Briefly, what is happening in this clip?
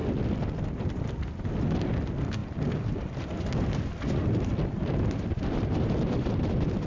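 Wind buffeting the camcorder's microphone.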